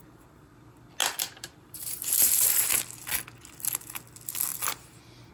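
Costume jewelry being handled on a table: a beaded metal chain necklace clicks and rustles as it is picked up. There are a few light clicks, a short crinkly rustle lasting about a second from a little past one and a half seconds in, then scattered small clicks.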